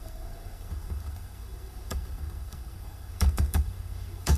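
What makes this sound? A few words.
keyboard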